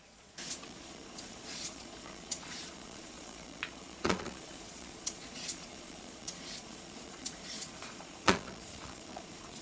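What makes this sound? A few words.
vegetable peeler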